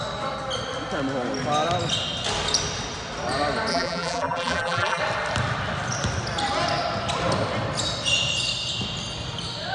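Basketball game on a hardwood gym court: many short, high-pitched sneaker squeaks as players cut and stop, a few ball bounces, and players and spectators shouting, all echoing in the hall.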